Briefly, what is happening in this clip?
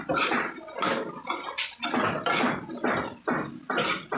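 A spatula scraping and clacking against a kadai while chopped vegetables are stirred, in irregular strokes with several sharp knocks.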